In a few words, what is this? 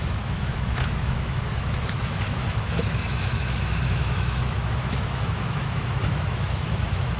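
diesel locomotive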